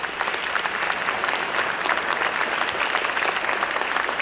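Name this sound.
applause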